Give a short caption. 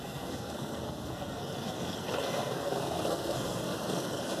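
Car wash top brush spinning over the windshield with water spraying, heard from inside the car.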